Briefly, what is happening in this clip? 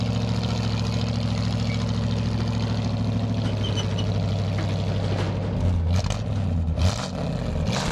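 Exhaust of a 1976 Ford F-250 camper special, heard at its dual tailpipes.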